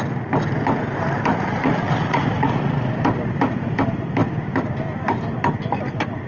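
Meat cleaver chopping raw chicken on a wooden chopping block: a steady, even run of sharp chops, about three a second.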